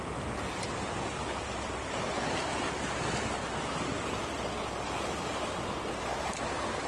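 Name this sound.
ocean waves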